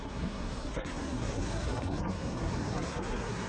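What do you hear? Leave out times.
Ocean surf and churning whitewater rushing right around a camera riding low on a surfboard, with wind noise on the microphone.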